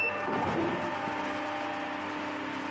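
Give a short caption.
Telhoo automatic pipe-bending machine worked in manual mode. Short high beeps sound from its control-panel keypad as keys are pressed, and mechanical clunks and brief whirring follow as the clamps and bending head move. Under this runs a steady hum of the machine's running motor, with several tones in it.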